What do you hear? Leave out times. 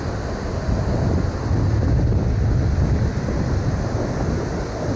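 Ocean surf breaking and washing up the beach, with wind rumbling on the microphone.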